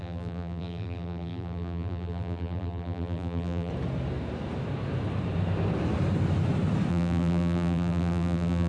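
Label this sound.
bus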